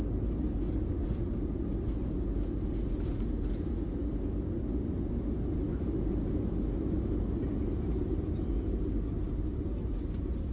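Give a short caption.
Cabin noise of an Airbus A320neo landing and rolling out on the runway: a steady low rumble from the wheels and engines.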